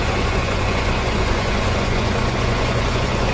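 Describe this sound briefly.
Heavy vehicle engine running steadily at low revs under a constant hiss.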